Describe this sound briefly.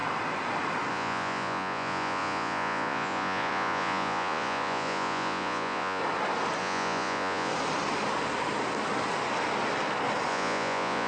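Steady rushing outdoor background noise.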